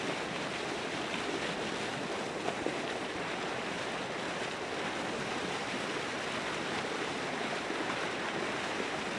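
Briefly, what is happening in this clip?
Steady rush of water splashing and churning at the pond's edge, an even noise that holds without let-up.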